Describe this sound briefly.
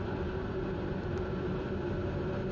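Electric passenger train humming steadily as it stands still: a low rumble with a few steady tones from its onboard equipment.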